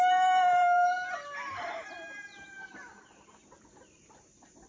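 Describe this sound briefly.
Roosters crowing several times.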